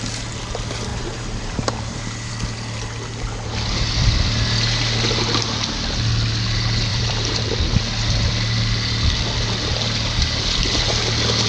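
Outboard motor running steadily at trolling speed, with water splashing at the surface as a hooked salmon thrashes beside the boat. A hiss of water and wind grows louder about three and a half seconds in.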